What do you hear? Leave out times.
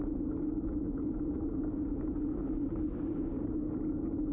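Wind rushing over the microphone of a camera riding on a moving bicycle, with road rumble from the tyres underneath: a loud, steady noise that runs without a break.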